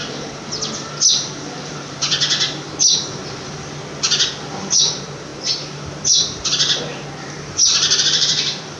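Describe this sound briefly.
House sparrow chirping over and over.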